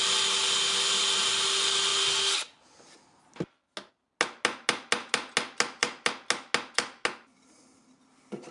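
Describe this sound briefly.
Metalworking on brass in a sequence of short shots.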